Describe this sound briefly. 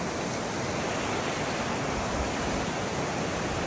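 A small backyard stream in flood, swollen by heavy rain into a deep, fast river, rushing past as a steady, unbroken roar of churning water.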